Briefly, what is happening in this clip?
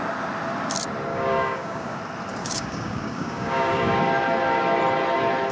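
Amtrak Empire Builder passenger train approaching and passing. Its locomotive horn sounds three blasts.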